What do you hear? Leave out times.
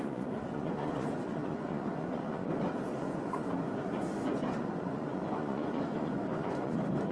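Steady rumble of a railway carriage heard from inside the car, with irregular clacks of the wheels on the rails.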